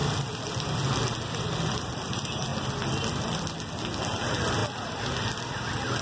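Heavy rain falling on a wet street, a steady hiss, with a low rumble of traffic moving over the flooded road.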